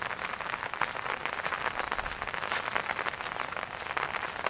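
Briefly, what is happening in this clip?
Steady rain falling, a dense, even patter that holds at the same level throughout.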